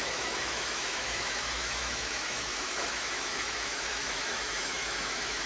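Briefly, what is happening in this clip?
Hand-held hair dryer blowing steadily on wet hair to pre-dry it: an even rush of air with a faint steady high whine.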